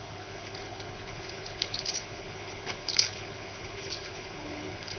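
Shell being cracked and peeled off a hard-boiled egg by hand: a few short crackling clicks, the sharpest about three seconds in, over a faint steady hum.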